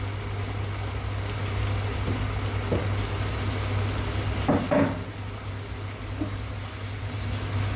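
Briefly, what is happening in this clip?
Chicken sizzling as it fries in a pan, over a steady low hum.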